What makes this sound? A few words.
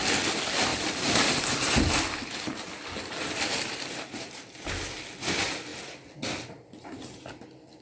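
plastic bag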